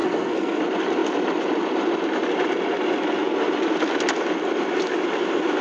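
Steady noise of a car being driven, heard inside the cabin; it cuts off abruptly about five and a half seconds in and gives way to near silence.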